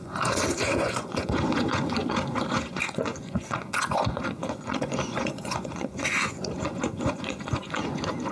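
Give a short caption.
Close-miked eating sounds.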